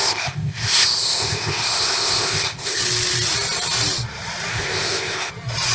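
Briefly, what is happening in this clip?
Radio-controlled model excavator at work: its small motors whine in short starts and stops as the boom and bucket move, over soil scraping and rasping under the bucket.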